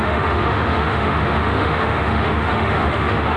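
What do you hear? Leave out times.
Heavy farm machinery running steadily: a loud, continuous engine rumble with a dense mechanical clatter, as of a combine harvester working a wheat field.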